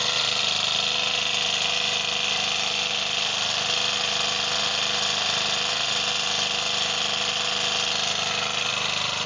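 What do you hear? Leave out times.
Small petrol generator engine running steadily, with an unchanging pitch and level.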